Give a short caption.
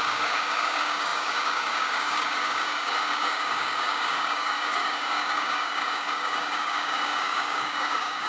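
Electric heat gun running continuously, its fan blowing a steady airy rush with a low steady hum underneath.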